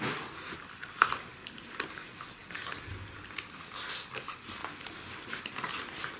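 Czechoslovakian wolfdog puppies chewing and tearing at a raw chicken: faint, irregular small clicks of biting and chewing, the sharpest about a second in.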